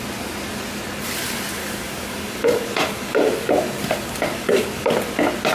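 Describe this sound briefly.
Wooden spoon scraping and knocking against a mixing bowl as chopped onion is scraped out into a frying pan.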